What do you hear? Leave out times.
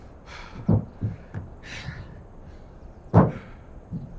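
Feet pounding on a car's sheet-metal hood.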